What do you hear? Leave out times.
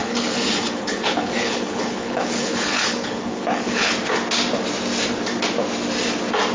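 Scattered taps, knocks and rubbing from a foam sheet and hand tools being handled and cut on a work board, over a steady hum.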